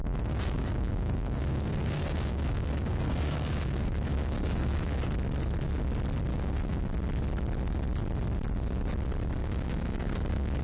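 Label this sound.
go-kart engine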